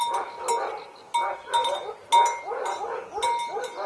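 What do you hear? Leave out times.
Tibetan mastiffs barking in a rapid, overlapping run.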